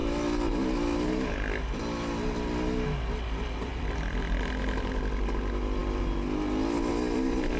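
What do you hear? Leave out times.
Honda CR500 two-stroke single-cylinder dirt bike engine, heard from the rider, revving up and falling back again and again as it is ridden along a dirt trail. A steady low rumble of wind on the microphone runs underneath.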